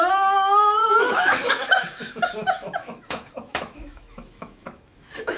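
A small group bursting into laughter, after one voice holds a long note that rises steadily in pitch. Two sharp smacks about half a second apart come in the middle of the laughter, which dies down briefly and then flares up again near the end.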